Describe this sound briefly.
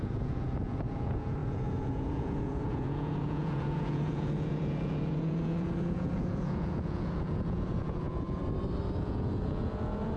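Onboard sound of a sport motorcycle at track speed: the engine note climbs through the revs several times, dropping back at each gear change and rising again, over a steady rush of wind and road noise.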